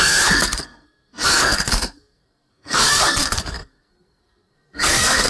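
Geprc Cinelog cinewhoop drone's motors and propellers whining in short bursts of under a second, about every one and a half seconds. Their pitch glides up and down within each burst, with silence in between.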